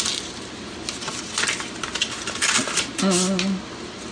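Packing material and paper being handled, giving a few short, crisp crackles spread out over the seconds. About three seconds in there is a brief hummed "mm" from a man's voice.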